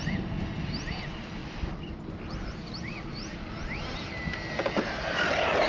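Arrma Infraction 3S BLX RC car's brushless motor whining in quick rising and falling pitches as the throttle is worked, holding one steady whine for about a second before a click. A louder rushing noise follows as the car comes close.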